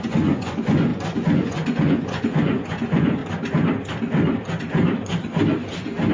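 24 HP Diamond stationary diesel engine running slowly with heavy flywheels, its firing beats coming as regular low thumps about two a second, with sharp clicks in each beat.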